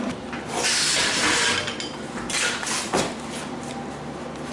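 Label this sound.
welding gear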